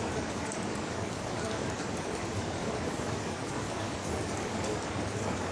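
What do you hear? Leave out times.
Steady rain falling on the leaves of a mango tree: an even hiss with scattered sharp drip ticks.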